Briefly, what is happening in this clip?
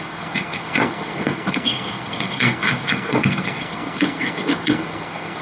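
Small plastic building-block figure being handled and moved on a wooden table: scattered light clicks, taps and scrapes.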